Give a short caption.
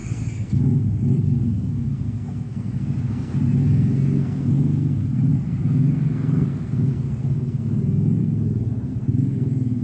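Road traffic.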